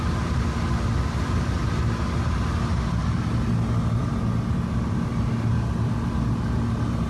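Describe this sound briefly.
Steady drone of a Piper Saratoga's six-cylinder piston engine and propeller in flight, heard inside the cabin: a deep, even hum with a faint higher whine over it.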